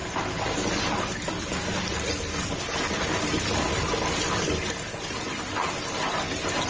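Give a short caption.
Tap water running steadily while cut taro pieces are washed clean by hand, with a few sharper knocks.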